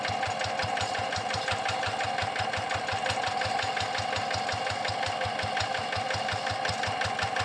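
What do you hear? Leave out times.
Single-cylinder diesel engine of a Quick G1000 hand tractor running steadily with an even, rapid knocking beat.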